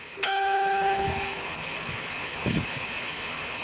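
A single bright ding about half a second in, a clear pitched tone that rings for just over a second before fading, followed by two soft low thumps.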